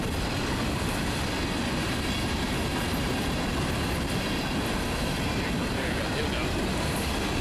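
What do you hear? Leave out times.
Coal hopper cars of a freight train rolling past at speed: a steady rumble of steel wheels on the rails with clickety-clack from the rail joints and faint wheel squeal.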